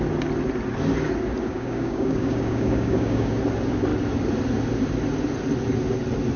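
Turbocharged Camaro IROC-Z engine running as the car drives, heard from inside the cabin as a steady low drone.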